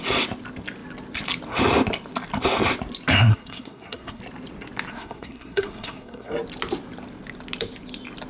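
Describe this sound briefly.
Spicy instant noodles in sauce being slurped and chewed: wet mouth sounds coming in irregular short bursts, with sharp clicks here and there.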